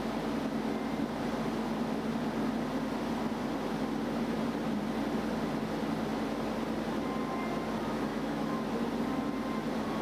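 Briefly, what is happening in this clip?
CNC machine milling a metal part under coolant spray: spindle and cutter running with a steady, dense noise of cutting and spraying coolant.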